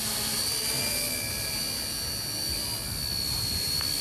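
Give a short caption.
Homemade RC helicopter in flight: its brushless-motor drive and rotors give a steady high whine that wavers slightly in pitch, over a low rumbling noise.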